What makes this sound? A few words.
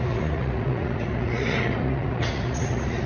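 room hum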